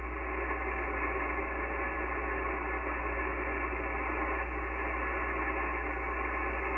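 Icom IC-7300 HF transceiver receiving on the 20-meter band while no station is transmitting: a steady hiss of band noise from its speaker, with a low hum underneath.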